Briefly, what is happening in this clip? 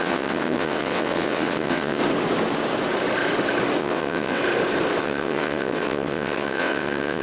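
Strong wind rushing over a camcorder microphone above choppy water.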